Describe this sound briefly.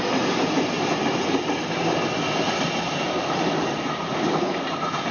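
JR Kyushu 813 series electric train pulling away.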